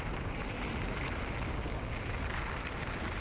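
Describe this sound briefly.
Wind buffeting the microphone of a GoPro action camera during a fast mountain-bike descent, mixed with the tyres rolling over gravel.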